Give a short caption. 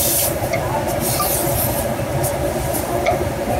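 Spatula tossing mushrooms and vegetables in a wok: faint scraping with a few short hissy sweeps and scattered light clicks of the spatula against the pan.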